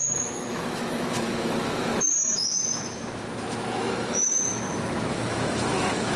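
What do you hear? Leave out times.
DingTec ZL3000-S high-frequency welding machine running with a steady whooshing hum.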